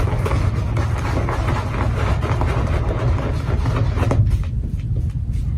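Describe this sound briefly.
Shaving brush scrubbing and swirling lather over a stubbly face.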